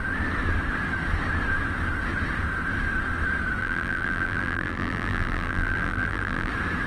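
Riding noise from a camera on a moving bicycle: a steady low rumble of wind and road, with a steady high whine that wavers slightly in pitch.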